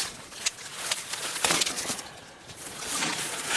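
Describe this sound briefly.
Weeds and brush rustling and snapping as they are pulled and torn away by hand, a dense, uneven run of crackles and rustles.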